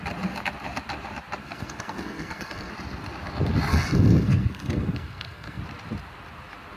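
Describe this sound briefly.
Skateboard wheels rolling over brick paving, with sharp clacks and knocks of the board and trucks.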